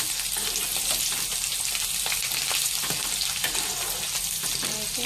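Garlic, curry leaves, cumin, chana dal and mustard seeds frying in hot oil in a metal kadai: a steady sizzle with many small pops and crackles as the tempering cooks through. Metal tongs stir the pan.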